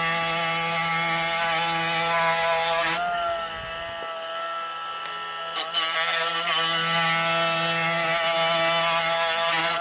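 Cordless drill spinning the 500-grit diamond disc of an LGR ski-edge sharpener, grinding along a ski's steel side edge at about 88 degrees. There are two grinding passes over a steady motor whine, with a quieter spell between them about three seconds in. The motor winds down at the end.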